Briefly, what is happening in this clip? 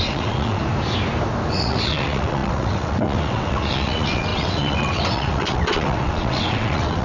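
Small birds chirping on and off, with three short clinks of tools on metal parts in a car's engine bay.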